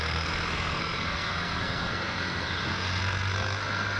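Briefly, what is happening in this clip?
Motorcycle engine under way, with wind rushing over the microphone.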